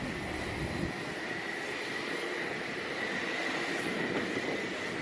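Aircraft turbine engine running on the apron: a steady high whine over a steady rushing noise. A low rumble underneath drops away about half a second in.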